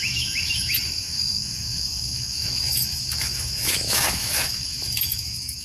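Steady high-pitched trilling of insects in the woods. Near the end come a few footsteps and rustles, then a knock of the recording phone being handled, and the sound cuts off suddenly.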